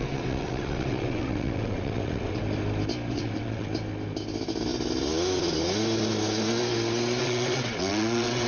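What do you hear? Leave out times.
Suzuki LT500R Quadzilla's 500cc two-stroke engine with FMF exhaust, ridden hard: a steady high-revving run.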